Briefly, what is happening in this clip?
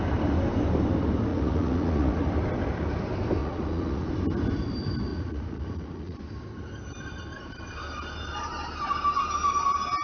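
ScotRail Class 156 Sprinter diesel multiple unit running into the platform, its brakes squealing as it slows. After a break, a Class 156 pulls away, its diesel engines rising into a steady low drone with a climbing whine.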